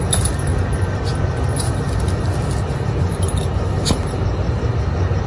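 Outdoor night ambience: a steady low rumble with faint, scattered high ticks, and one sharp click about three and a half seconds in.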